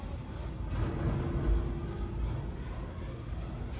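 OTIS GeN2 gearless lift car travelling down the shaft: a steady low rumble of ride noise, with a faint steady hum from about a second in to about three seconds in.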